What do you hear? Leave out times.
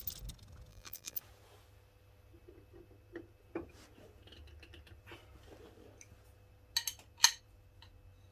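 Steel hand tools clinking and clicking against a car's rear brake drum and hub nut, with a socket wrench working on the nut.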